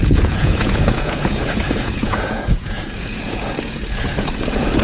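Bike ridden along a rough dirt trail: a continuous rumble and rattle with sharp knocks, the loudest just after the start and another near the middle.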